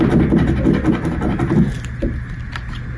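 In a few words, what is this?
scratch card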